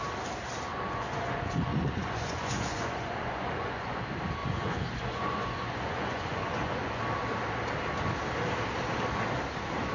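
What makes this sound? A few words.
traffic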